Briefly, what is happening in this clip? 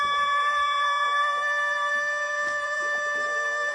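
A rooster crows one very long crow.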